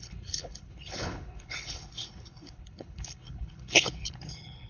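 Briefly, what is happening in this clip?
A macaque biting and chewing kernels off a cob of corn: irregular crisp crunches and wet chewing clicks.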